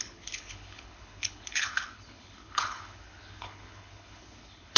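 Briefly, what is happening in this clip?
Raw eggs being cracked by hand: scattered sharp taps and cracks of eggshell.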